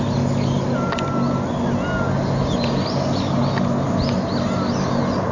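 Steady low drone of a distant LCAC military hovercraft crossing the bay, a hum of several low tones. Small birds chirp and whistle over it.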